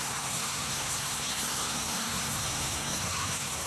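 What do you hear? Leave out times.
Heavy rain falling on a flooded road and tiled pavement, a steady hiss of drops splashing into standing water.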